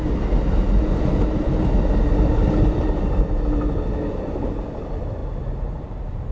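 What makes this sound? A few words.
train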